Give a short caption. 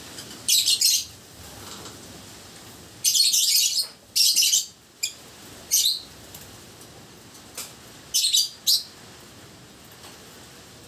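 Lovebirds chattering in short bursts of shrill, high-pitched chirps, many in quick succession with pauses between, as a pair mates with the male mounted on the female.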